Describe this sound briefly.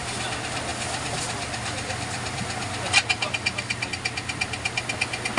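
A reassembled ceiling fan motor running on a bench test, its housing spinning with a steady low electrical hum.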